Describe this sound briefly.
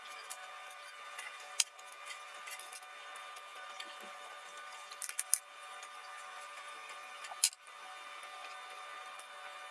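Scattered sharp clicks of small metal pliers and metal keychain hardware (screw eyes and rings) being handled while fitting them into resin keychain discs, over a faint steady hum.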